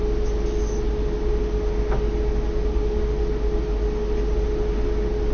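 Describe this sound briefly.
A steady pure tone at one constant pitch, unbroken throughout, over a faint low hum.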